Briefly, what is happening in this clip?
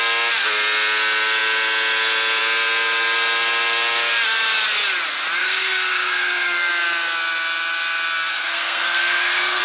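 Suzuki GSX-R 750 inline-four engine pulling hard through the gears.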